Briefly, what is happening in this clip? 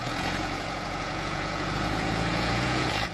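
Tractor-type engine running steadily with a low rumble.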